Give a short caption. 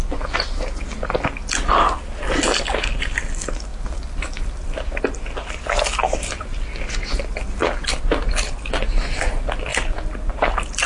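Close-miked eating: a person biting and chewing soft, saucy food, with a dense run of short mouth smacks and clicks.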